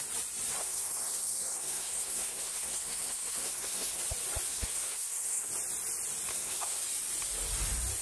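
High-pressure washer jet spraying water onto a truck's rubber tyre and aluminium wheel, rinsing off foam: a steady loud hiss. A brief low rumble near the end.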